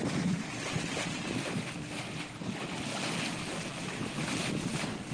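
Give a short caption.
Wind buffeting the microphone and water rushing and splashing along the bow of a moving fishing boat, swelling and easing in surges, over a faint steady engine hum.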